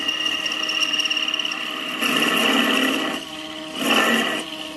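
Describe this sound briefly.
Derbyshire Model A watchmaker's lathe running steadily with a motor whine while a carbide-insert tool cuts a steel part, the scratchy cutting noise coming and going.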